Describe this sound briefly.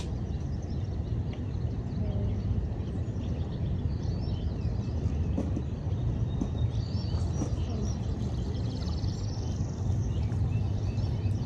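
Steady low rumble of wind on the microphone.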